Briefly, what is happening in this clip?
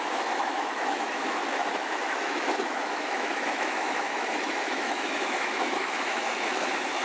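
Steady road and wind noise of a car driving at freeway speed, heard from inside the car.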